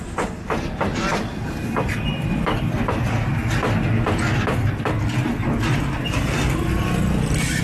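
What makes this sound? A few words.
kitchen utensils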